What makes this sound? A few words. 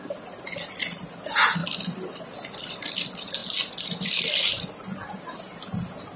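plastic bag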